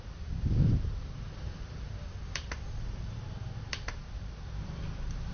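Two computer mouse clicks, each a quick double tick (button press and release), over a low steady hum. A soft low thump comes about a second in.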